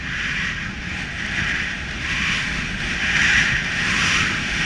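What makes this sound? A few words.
skis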